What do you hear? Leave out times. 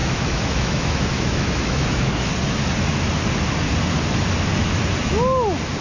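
Sgwd yr Eira waterfall in heavy flow, heard at close range from the ledge behind its falling curtain of water: a loud, steady rush.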